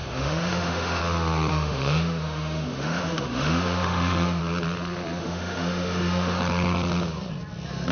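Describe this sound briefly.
Quad bike and small motorbike engines running and revving.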